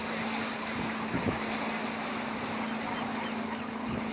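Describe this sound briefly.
A boat engine's steady hum over wind and water noise.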